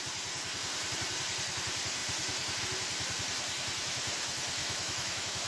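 A vehicle engine idling with a fast, even low throb, over the steady rushing hiss of a small waterfall.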